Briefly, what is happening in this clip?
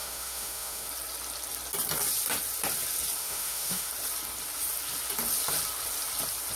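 Chopped onions and whole spices sizzling in hot oil and ghee in a pressure cooker, stirred with a metal slotted spoon.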